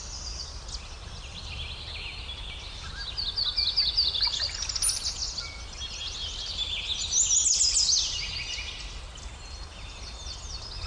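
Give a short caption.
Small birds singing.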